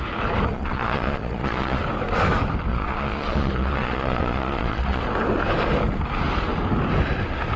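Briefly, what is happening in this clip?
Hardtail mountain bike riding over a rough trail: steady tyre and rolling noise with frequent knocks and rattles from the bike, and wind buffeting the microphone.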